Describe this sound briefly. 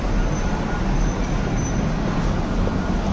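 Steady city street noise: road traffic running past on a busy road, with a constant low rumble.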